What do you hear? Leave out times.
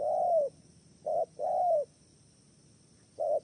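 Spotted dove cooing.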